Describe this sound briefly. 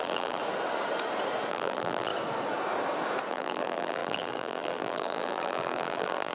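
Badminton doubles rally in a large sports hall: sharp clicks of rackets hitting the shuttlecock and short squeaks of court shoes on the wooden floor, over a steady din of the hall with other courts in play.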